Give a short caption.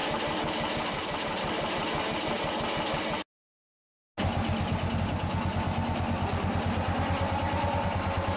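Ransomes MG6 crawler tractor's air-cooled single-cylinder engine running steadily with an even firing beat.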